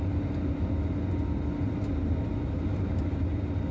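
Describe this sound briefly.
Airbus A320neo jet engines and airflow heard inside the passenger cabin during the climb just after takeoff: a steady, loud low rumble.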